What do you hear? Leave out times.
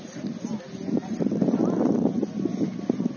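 Khillari bull's hooves pounding on soft ploughed soil as it gallops, a quick run of knocks.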